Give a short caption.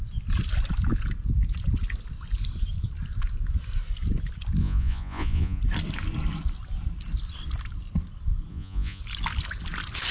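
Hands sloshing and groping through shallow muddy water.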